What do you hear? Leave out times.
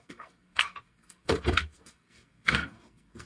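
Dismantled chainsaw parts (plastic housings, metal crankcase halves and cylinder) set down one after another in a plastic tub, a fast run of clacks and knocks.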